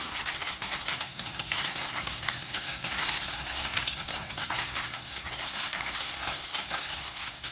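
Fresh fenugreek leaves frying in a hot-oil tempering in a nonstick pan, stirred with a silicone spatula: a steady sizzle thick with fine crackles.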